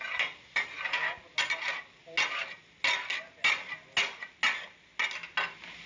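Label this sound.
spatula on griddle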